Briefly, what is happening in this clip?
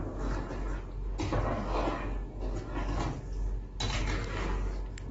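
Metal ladle stirring a large aluminium pot on a gas stove, scraping and clinking against the inside of the pot in irregular strokes.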